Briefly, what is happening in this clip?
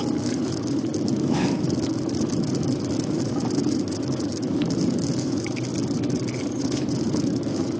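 A bicycle being ridden: a steady rumble of tyres and wind on the microphone.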